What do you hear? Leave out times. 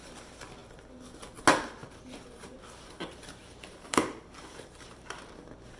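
Cardboard shipping box being pried and pulled open by hand.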